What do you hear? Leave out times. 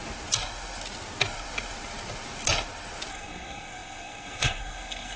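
Flush cutters snipping off the protruding legs of freshly soldered power transistors on a circuit board.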